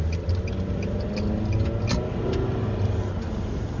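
Car engine and road rumble heard inside the cabin while driving, the engine note rising gradually as the car gathers speed, once and then again.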